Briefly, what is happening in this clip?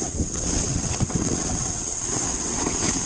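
A snowboard sliding and scraping over rough, chopped-up snow, a continuous grainy rasp, with wind rushing on the camera's microphone.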